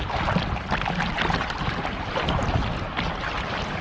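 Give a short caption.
Sea water splashing and sloshing right at the microphone as a swimmer kicks and pushes a bodyboard loaded with a dry bag through choppy water, with wind buffeting the microphone. The splashes come in short irregular bursts over a steady rush.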